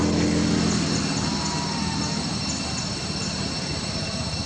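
Engine noise, loudest at the start and fading away within the first second or so, leaving a steady background hum.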